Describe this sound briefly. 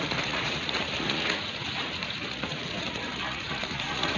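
A flock of domestic pigeons pecking at scattered mixed grain on hard ground: a dense, continuous run of small beak ticks and grain rattles.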